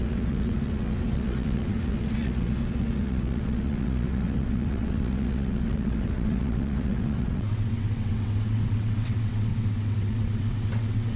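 Fire engine's motor and pump running steadily under load, with a constant hiss of hose water; the low hum shifts about seven seconds in.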